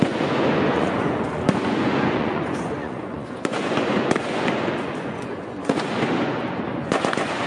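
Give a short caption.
Rifles and a machine gun firing blanks in a staged battle: irregular single shots and short bursts over a busy bed of voices.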